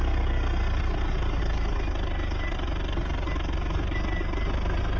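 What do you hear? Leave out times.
Diesel tractor engine running steadily under heavy load as it pulls a trailer stacked high with sugarcane.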